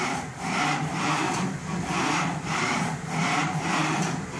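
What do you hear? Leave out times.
CNC vertical milling machine running a test program.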